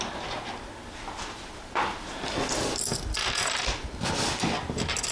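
Small CPU-cooler mounting parts, metal pins and black plastic clips, handled and set down on a wooden tabletop: light clicks and rattles, with a single click about two seconds in and a cluster of clicks a second later.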